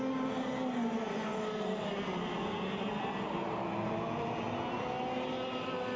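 Several 125cc two-stroke TAG kart engines racing in a pack, their pitches rising and falling and overlapping as the karts brake and accelerate through the corners.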